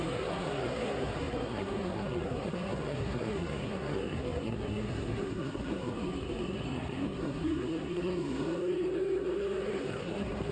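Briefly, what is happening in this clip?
Motorcycle engine at speed on a track lap, under heavy wind rush on the onboard camera's microphone.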